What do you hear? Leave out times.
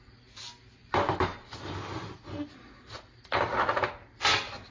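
Handling noise from a rusty pressed-steel toy truck chassis.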